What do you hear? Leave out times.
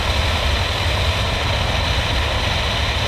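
Freefall wind rushing past a helmet-mounted camera's microphone: a steady, loud buffeting with a heavy low rumble under a broad hiss.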